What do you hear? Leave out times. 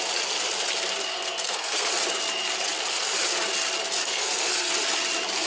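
Hart vacuum running with a steady motor whine while sucking up shredded cardboard and colourful scraps from carpet: a constant crunching and rattling of debris through the head, picked up by a microphone mounted on the vacuum.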